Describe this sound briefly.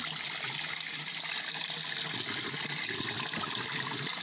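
Water pouring steadily from a pipe spout into a plastic barrel and splashing around a wire-mesh filter basket.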